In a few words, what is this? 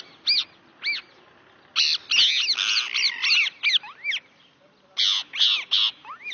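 parakeet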